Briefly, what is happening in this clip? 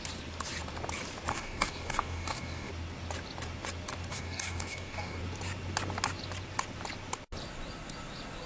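Knife working a raw carrot: cutting it on a wooden block and shaving thin strips off it, heard as scattered sharp clicks and scrapes.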